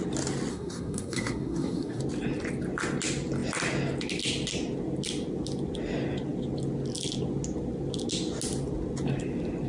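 Cooked crab leg shells being cracked and pulled apart by hand: scattered sharp cracks and snaps, loudest in a cluster around the middle and a pair near the end, over a faint steady hum.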